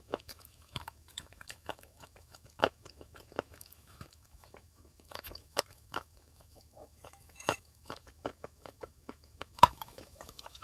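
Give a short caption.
Close-miked biting and chewing of dry edible clay and chalk chunks, a string of sharp crunches.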